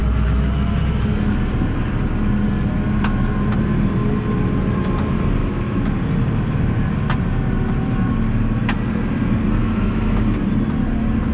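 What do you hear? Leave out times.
Massey Ferguson 7718S tractor's six-cylinder diesel engine and drivetrain running steadily under way, heard from inside the cab.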